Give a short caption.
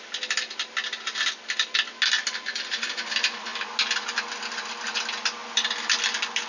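Quick, irregular small metallic clicks and rattles of a wrench working the 10 mm bolts that hold a scooter's windscreen on.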